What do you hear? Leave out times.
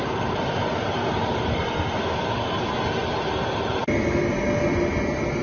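Steady rushing roar of forced air driving a burning charcoal forge, with a faint motor whine.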